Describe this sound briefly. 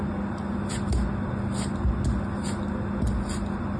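Small knife blade cutting through a crumbly block, making about six crisp crunches at uneven intervals.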